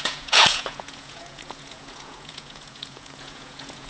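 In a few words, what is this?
airsoft gun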